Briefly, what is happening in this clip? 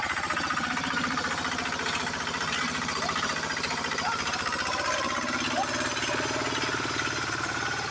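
A walking tractor's single-cylinder diesel engine runs hard as it drags a loaded wooden cart through deep mud, knocking fast and steadily.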